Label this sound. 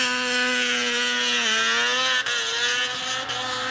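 racing motorcycle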